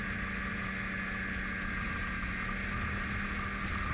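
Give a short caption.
Snowmobile engine running under way.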